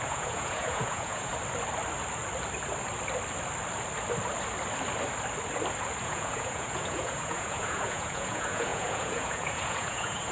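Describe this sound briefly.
Flowing river water, a continuous even hiss with no breaks, with a steady high-pitched tone above it.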